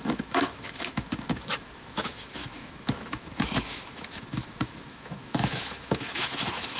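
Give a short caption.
A thin hardboard chalkboard panel rubbing and scraping in the slot of a wooden stand as it is worked in.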